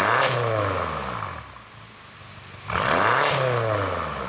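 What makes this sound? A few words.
car exhaust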